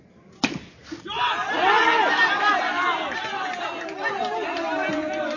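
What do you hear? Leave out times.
Several voices talking and calling out over one another on a turf cricket ground.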